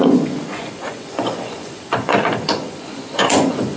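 Piston-type quick change tool post on a lathe being worked by hand: a series of short metal clicks and clunks as the locking lever is swung and the tool holder handled, the loudest clunk about three and a half seconds in. The lever is being tried out after its piston plates were ground down so that it locks further round.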